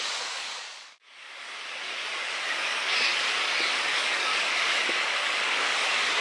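Steady outdoor rushing noise that fades out to a moment of silence about a second in, then fades back up and holds steady.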